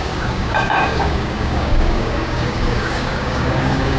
Birds, wind and neighbours chatting in the backyard of my parents house.
Zoom H2 recorder with SP-TFB-2 binaural microphones.
Haaksbergen, The Netherlands